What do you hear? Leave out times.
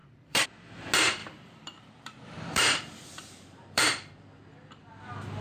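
Hammer blows on a steel rod held as a drift against the splined shaft of a Shaktiman rotavator bearing housing, knocking the shaft out through its ball bearing. Two light taps.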